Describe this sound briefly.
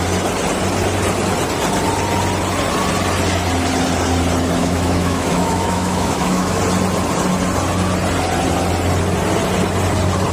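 Tracked rice combine harvester running under load as it cuts and threshes.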